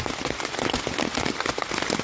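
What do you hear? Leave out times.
Rain falling on a tent's fabric, heard from inside the tent: a steady scatter of many small, irregular taps.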